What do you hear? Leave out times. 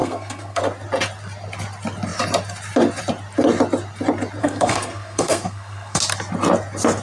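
Irregular plastic clicks and knocks of speaker cables and Speakon connectors being handled and plugged into the rear terminals of a power amplifier.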